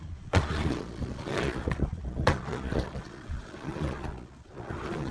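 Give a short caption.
Skateboard wheels rumbling as the board rolls back and forth on a wooden mini ramp, with several sharp clacks of the board and trucks against the coping and deck.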